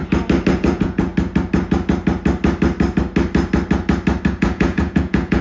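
White poly maul rapidly striking a leather stamping tool, pressing a pattern into a leather sheath blank. The strikes are short, sharp knocks in a steady rhythm of about six a second.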